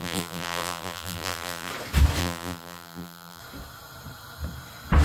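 Scattered light clicks and knocks of a wooden spatula and wok being handled, with one louder knock near the end.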